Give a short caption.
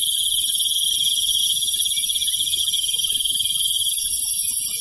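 Night chorus of crickets and other insects: a steady, shrill trill at several pitches.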